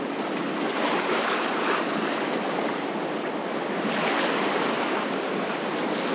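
Sea water washing and splashing along a sailboat's hull as it moves through the water, with some wind on the microphone.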